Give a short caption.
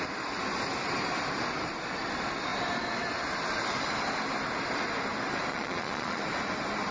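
New York City Subway 2 train of R62-series cars running fast along the platform, a steady rushing noise of wheels on rails and cars moving through the air.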